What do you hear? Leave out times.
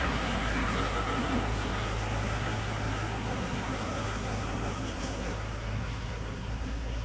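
Kioti CK4010 compact tractor's diesel engine running steadily, fading as the tractor moves away and growing louder again as it comes back.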